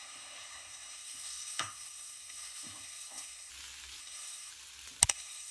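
Malabar spinach leaves wilting in oil in a pan with a faint, steady sizzle. A few light knocks of the stirring spoon against the pan, the sharpest two close together about five seconds in.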